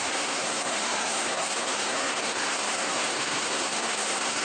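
Nysa Kłodzka river in flood, swollen by heavy rain, pouring over a weir: a steady, loud rush of white water.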